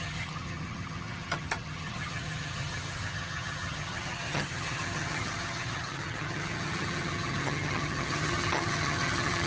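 The 5.9-litre Cummins inline-six turbo-diesel of a 2007 Dodge Ram 2500 idling steadily. A single sharp thump comes a little before the middle, with a few lighter clicks around it.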